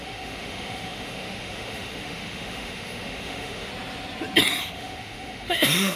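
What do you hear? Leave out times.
Steady indoor hum, like a building's ventilation.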